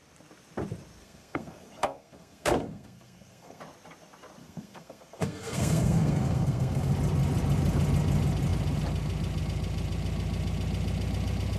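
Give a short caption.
A few sharp knocks and clicks.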